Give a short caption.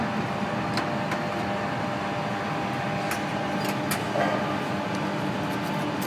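Steady hum and hiss of a laminar flow cabinet's blower. A few light clicks come from a metal spatula tapping against a small glass bottle as soil is scooped into it.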